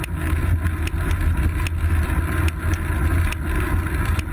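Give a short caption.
Loud, steady, deep rumble of wind buffeting the microphone of a seat-post-mounted action camera, mixed with bicycle tyre and road noise as the bike rolls along asphalt.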